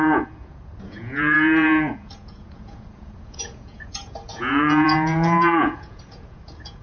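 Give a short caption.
Cattle mooing.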